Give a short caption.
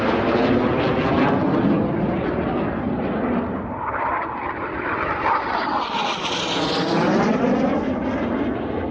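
BAe Hawk jet trainer's turbofan engine sounding continuously as the jet flies past, with a sweeping whoosh that swells and fades several times as it passes.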